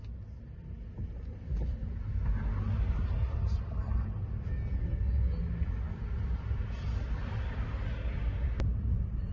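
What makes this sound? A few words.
car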